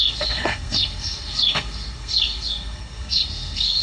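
Songbird chirping in the garden: a run of short, high, falling notes, about one or two a second.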